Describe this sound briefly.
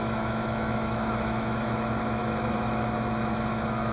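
Electric water booster pump, a motor driving a brass pump head, running steadily with a constant hum and whir.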